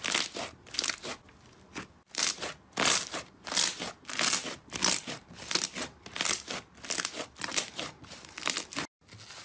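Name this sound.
slime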